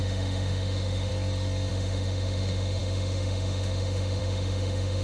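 A steady, unchanging low hum with several fainter steady higher tones above it, over a light hiss.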